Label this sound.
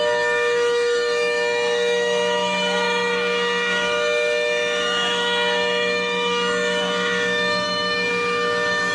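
siren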